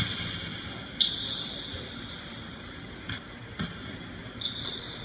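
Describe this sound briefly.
Basketball bouncing on a hardwood gym floor: several separate, irregularly spaced knocks. A steady faint high-pitched whine runs underneath and swells briefly after each knock.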